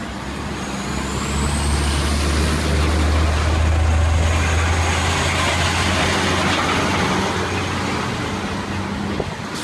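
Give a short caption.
A heavy diesel truck's engine runs deep and steady, growing louder as it draws near.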